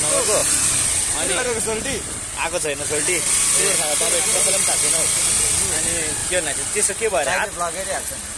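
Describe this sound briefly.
Men talking over the steady low drone of a motorcycle engine as they ride.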